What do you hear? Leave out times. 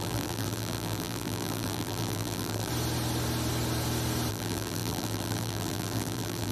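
Zlín 42 light aircraft's piston engine and propeller running steadily at constant power, an even tone with no change in pitch.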